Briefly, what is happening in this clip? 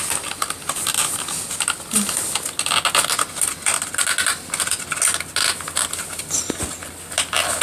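Plastic toy packaging being crinkled and torn open by hand: irregular crackles, rustles and small sharp clicks throughout.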